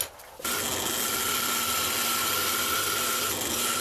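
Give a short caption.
A belt grinder grinding the edge of a rusty steel saw-blade blank, a steady hiss.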